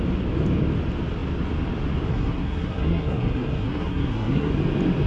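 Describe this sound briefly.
Steady low outdoor rumble with no clear single source.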